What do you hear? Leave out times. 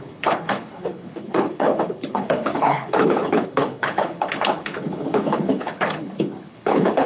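A group's cup-rhythm routine.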